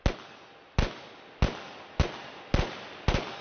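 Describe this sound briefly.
Two Yugoslavian M59/66 SKS semi-automatic rifles firing 7.62×39 mm rounds.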